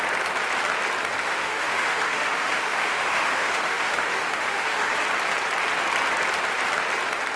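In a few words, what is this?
applause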